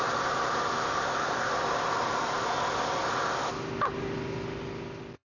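Compressed air hissing steadily from an air compressor's blow nozzle. The hiss drops about three and a half seconds in, a sharp click follows, and the sound cuts off abruptly near the end.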